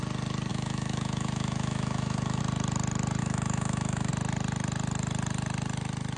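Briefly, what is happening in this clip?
1951 Briggs & Stratton 6B-SF single-cylinder four-stroke engine running steadily, its governed speed brought down by moving the governor spring to the next, lower-tension hole.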